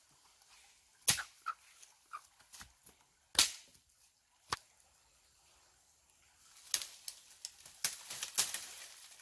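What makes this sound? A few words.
twigs snapping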